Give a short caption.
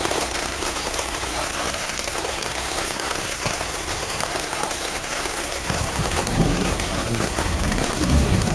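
Steady rain hissing on surfaces.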